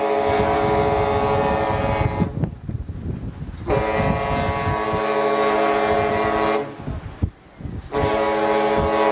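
Cruise ship's horn sounding three long blasts of about three seconds each, with short pauses between. Each blast is held at one steady pitch over a low rumbling background.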